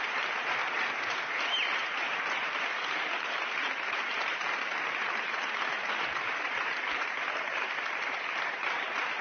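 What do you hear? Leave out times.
Theatre audience applauding steadily at a curtain call.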